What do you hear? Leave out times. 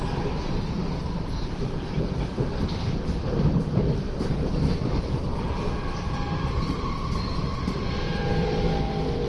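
Inside a Kawasaki–Nippon Sharyo C751B metro train running between stations: a steady rumble of wheels and running gear, with faint whining tones that slowly rise and fall in pitch.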